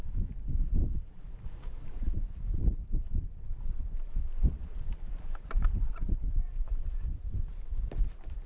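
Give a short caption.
Wind buffeting the microphone in uneven, gusting low rumbles out on open water.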